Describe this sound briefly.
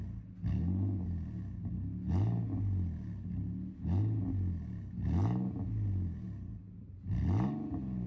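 Nissan Frontier Pro-4X's 4.0 L V6, breathing through a 3-inch MBRP stainless cat-back exhaust, revved in short blips with the truck standing still: about six rises and falls in pitch, each dropping back toward idle.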